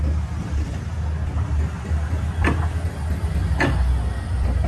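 Street ambience: a steady low rumble, with two sharp clicks about a second apart near the middle.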